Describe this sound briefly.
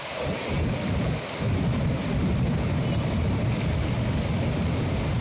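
Floodwater rushing and churning as it pours through the open gates of a river barrage: a steady, dense noise of turbulent water with a low rumble that keeps swelling and fading.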